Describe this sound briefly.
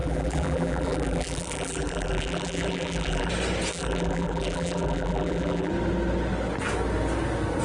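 Sensor faucet in a commuter railcar washroom running water into the sink.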